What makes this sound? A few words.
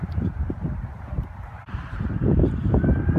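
wind noise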